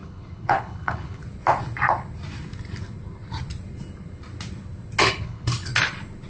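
A metal knife cutting through chilled vermicelli pudding in a glass baking dish, its blade knocking and scraping against the glass: a few separate sharp clicks, then the loudest cluster of three in quick succession near the end.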